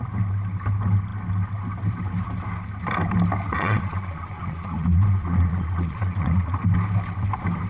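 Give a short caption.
A Lightning-class sailboat under way under sail: a steady low rush of water along the hull and wind, with a few sharp knocks now and then.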